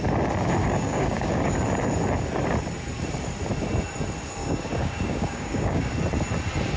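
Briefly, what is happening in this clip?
Jet airliner engines rumbling as an aircraft passes at the airport.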